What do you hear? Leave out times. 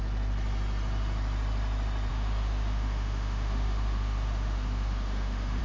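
Heavily modified 2005 Subaru Baja Turbo's turbocharged 2.5-litre flat-four idling steadily, warming up after a cold start.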